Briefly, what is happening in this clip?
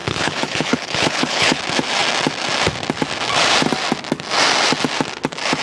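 Fireworks display finale: aerial shells and ground-launched fountains going off together.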